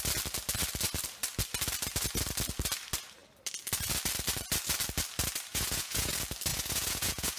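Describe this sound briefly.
Ground fountain firework crackling: a loud, dense stream of rapid pops from its crackling stars.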